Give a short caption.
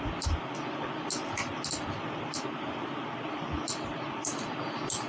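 Irregular, scattered clicks of a computer keyboard and mouse being worked, over a steady background hiss.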